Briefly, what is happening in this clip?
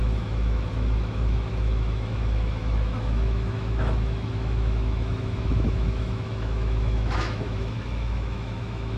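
Excavator's diesel engine running with a low, unevenly throbbing rumble and a faint steady whine.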